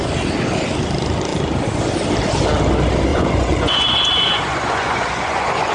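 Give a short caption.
Road noise and wind from riding a two-wheeler through town traffic.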